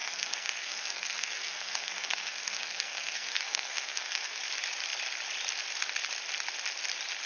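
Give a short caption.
Steady rain falling on a bed of wet fallen leaves: an even hiss made of countless small drop ticks.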